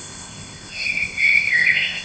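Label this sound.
bird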